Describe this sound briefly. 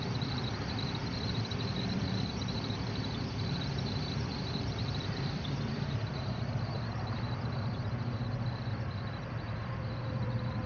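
2014 Nissan Frontier's 4.0-litre V6 gas engine idling steadily, with a thin, high-pitched whine held over the low hum.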